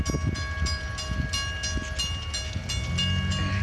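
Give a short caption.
Grade-crossing bell ringing steadily while an approaching diesel freight locomotive sounds its air horn in the grade-crossing pattern: four blasts, long, long, short, long.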